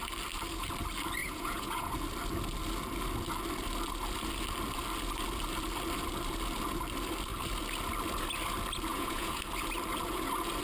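Bicycle riding along with a dog running on a Walky Dog leash: a steady rolling noise with small rattles and clicks.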